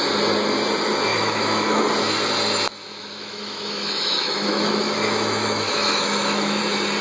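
Upright vacuum cleaner motor running steadily with a humming drone. About two and a half seconds in, a sharp click, then the sound drops abruptly and builds back up over the next couple of seconds.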